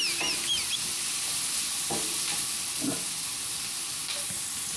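Sliced onion and ginger sizzling in a little oil in a nonstick frying pan, with a steady hiss. A wooden spatula knocks and scrapes against the pan a few times while stirring.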